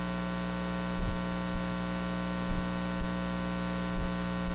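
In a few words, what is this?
mains hum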